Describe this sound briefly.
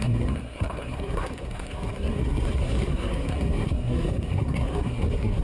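Mountain bike descending a rocky, loose-stone singletrack: wind rumbling on the mounted camera's microphone over the clatter of the tyres and frame on the rocks, with irregular knocks as it rides over stones.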